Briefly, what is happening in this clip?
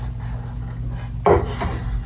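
Handling noise of a mask being fitted onto its display stand.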